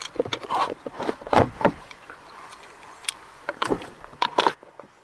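Hard plastic clicks and knocks from a Railblaza boat wheel being worked into its transom bracket and its retaining clip being fitted, with one loud clunk about one and a half seconds in.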